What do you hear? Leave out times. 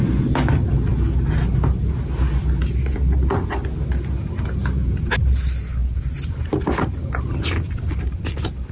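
Hands handling an Apple iPad Air box and its paper inserts: scattered light taps, clicks and paper rustles over a low rumble.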